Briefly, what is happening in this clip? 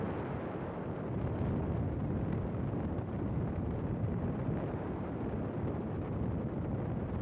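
Steady rush of wind on the microphone of a moving motor scooter, with the scooter's engine running underneath.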